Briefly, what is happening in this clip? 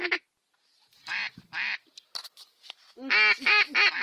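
Duck call blown in quacking sequences.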